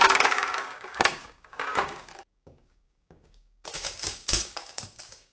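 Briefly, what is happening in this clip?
A high-heeled shoe crushing clear plastic cups.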